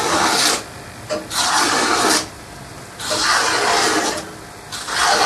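A sharp bushcraft knife blade slicing through a sheet of paper in four strokes of about a second each, a dry rasping hiss on every cut: a paper-cutting test of the edge.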